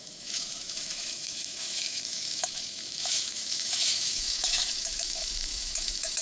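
Hot sausage sizzling in a frying pan. A steady hiss runs throughout, with sharp crackles and pops coming more often in the last couple of seconds.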